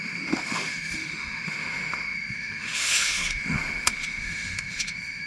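Crickets chirping steadily, with a few faint clicks and a brief rustle about three seconds in.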